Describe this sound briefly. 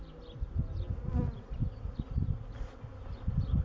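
Honeybees buzzing steadily around an open hive.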